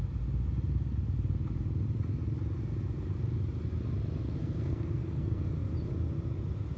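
A stream of scooters and small motorcycles running past close by at low speed, one engine note rising and falling over the others, with a car and a motorcycle-sidecar taxi going by among them.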